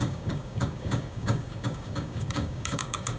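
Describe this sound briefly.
Light clicks and taps from handling plastic paint cups.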